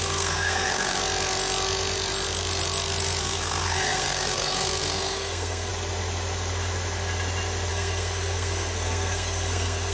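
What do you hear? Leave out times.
Allwin MM493C belt and disc combo sander running with a steady motor hum while a wooden block is pressed against its spinning 125 mm sanding disc, giving a gritty rasp of abrasive on wood.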